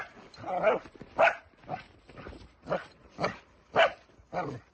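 Young Dutch Shepherd puppy barking in a steady string of short, sharp barks, about two a second. This is guard barking while it holds position beside its handler in protection training.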